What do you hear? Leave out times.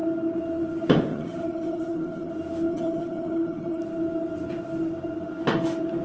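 A steady low hum with a few scattered soft knocks.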